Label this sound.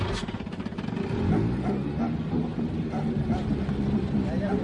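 boat motor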